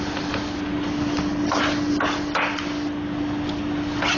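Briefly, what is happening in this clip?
Chef's knife mincing garlic on a plastic cutting board: irregular clusters of quick knife taps against the board with pauses between them, and the blade rubbing as it gathers the minced garlic back together. A steady low hum runs underneath.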